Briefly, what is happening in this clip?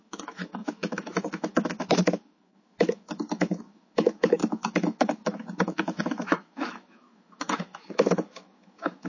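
Computer keyboard typing in bursts of rapid keystrokes with short pauses between them, a few single keys struck harder than the rest.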